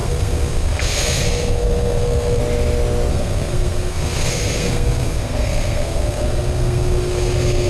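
Steady low room hum with a few faint steady tones above it, and three short hisses about three seconds apart.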